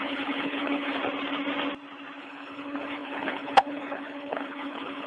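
Audio from a Russian cosmonaut's spacesuit helmet microphone during a spacewalk: a steady hiss with a low hum, which drops sharply about two seconds in. Faint knocks and one sharp click near the end follow, as the suit touches things. The stiff pressurized suit carries these sounds to the microphone.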